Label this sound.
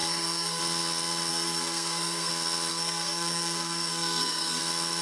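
rail drill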